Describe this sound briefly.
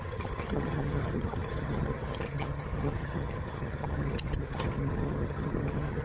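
Wind buffeting the microphone and tyres rolling on asphalt as a bicycle is ridden along a paved path, with a steady hum underneath.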